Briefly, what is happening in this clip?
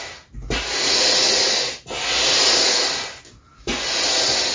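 Hand-operated piston air pump inflating an inflatable jet ski.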